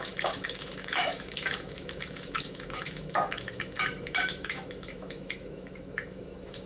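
A ladle mashing and stirring soft cooked ridge gourd in a pressure cooker, with mustard seeds sizzling in oil in a small tempering pan. Scattered sharp clicks and crackles, frequent at first and thinning out toward the end.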